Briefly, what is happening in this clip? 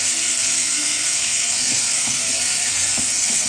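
Chicken breast strips sizzling steadily in hot butter and oil in a frying pan.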